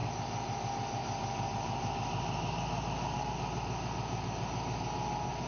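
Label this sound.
diesel locomotive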